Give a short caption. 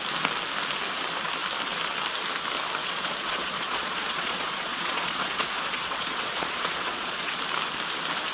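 Steady rain: an even hiss dotted with many small drop ticks.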